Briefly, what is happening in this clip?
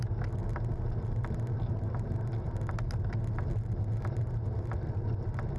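Steady wind rush and road rumble picked up by an action camera on a moving road bike, with many small ticks and rattles throughout.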